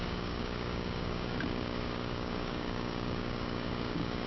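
Steady background hiss with a low electrical hum and no clear event, and one faint tick about one and a half seconds in.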